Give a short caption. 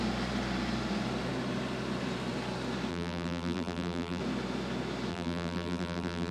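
Compact tractor's diesel engine running.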